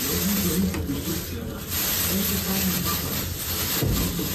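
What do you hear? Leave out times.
Plastic bag rustling as white cheese is pulled out of it by hand and crumbled over a bowl.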